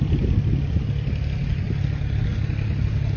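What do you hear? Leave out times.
A steady low drone like an engine running, with uneven low rumbling underneath.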